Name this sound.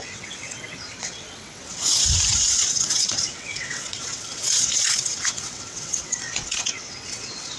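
footsteps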